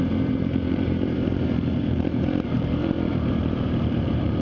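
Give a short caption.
Dirt bike engine running and revving as the bike is ridden along a trail, heard from a helmet-mounted camera.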